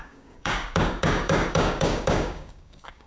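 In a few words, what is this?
torch, mallet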